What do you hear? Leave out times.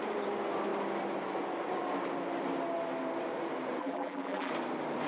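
Škoda 14Tr trolleybus riding, heard from inside the passenger cabin.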